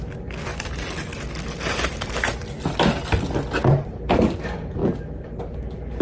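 Plastic packaging crinkling while hard plastic parts of a mobile LED phone light are handled, with several sharp clicks and knocks in the second half.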